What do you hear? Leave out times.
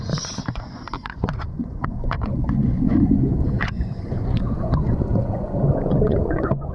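Muffled underwater rumble and gurgling, heard through a GoPro's waterproof housing next to a scuba diver breathing out bubbles, with a wavering hum and a few sharp clicks.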